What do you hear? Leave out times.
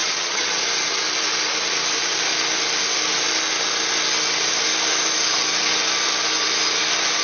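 Wood-Mizer LT15 portable band sawmill sawing a white oak log: a loud, steady hiss of the band blade cutting.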